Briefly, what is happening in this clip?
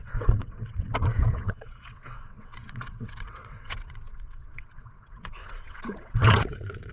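Water sloshing and rumbling around a spearfisher's underwater camera as the diver moves through the water.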